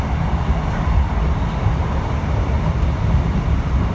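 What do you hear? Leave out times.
Inside a British Rail Class 150 Sprinter diesel multiple unit running at speed: a steady low rumble from the underfloor diesel engine and the wheels on the rails. Part way through, a brief louder rushing swell rises and falls back.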